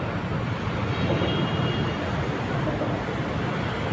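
Vehicle engine running steadily, a low rumble with no break.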